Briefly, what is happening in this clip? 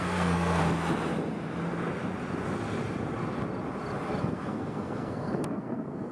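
Peugeot RCZ R's turbocharged 1.6-litre four-cylinder and tyres as the car passes close by and pulls away down the road.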